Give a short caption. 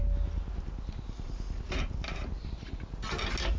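Metallic clinks and clatter of steel bicycle cassette parts being handled and fitted onto a rear hub's freehub.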